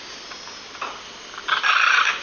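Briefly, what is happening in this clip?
Scarlet macaws squawking harshly.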